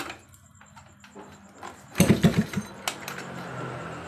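Suzuki Crystal two-stroke engine turned over on the kick-starter with the clutch cover off: a quick run of low pulses about two seconds in, then a steady low hum that fades. The kick now catches instead of slipping, with the clutch pressure plate and its ring refitted in the right order.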